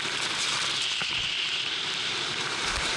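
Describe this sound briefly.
Rushing wind on a skier-mounted GoPro and jumping skis sliding fast down a ski-jump inrun.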